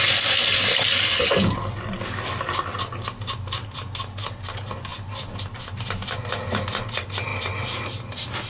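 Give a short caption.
A hot water tap runs into a sink in three spells, each starting and stopping abruptly, as the razor is rinsed. In the quieter stretches between, a Gillette ProGlide Shield five-blade razor scrapes across scalp stubble in short, quick, repeated strokes.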